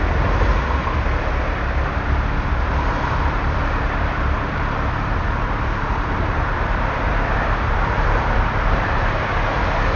Nice weather for binaural recordings.
The infinite variety of noises is infinite.
Rijeka, Croatia, 28 February 2013